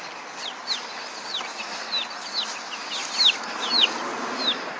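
Baby chicks peeping: a running string of short, high, downward-sliding peeps, two or three a second.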